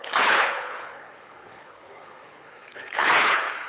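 Two unison strokes of a mourning crowd beating their chests (latm) in time with the lament. One comes about a third of a second in and the other about three seconds in, each a short, smeared slap.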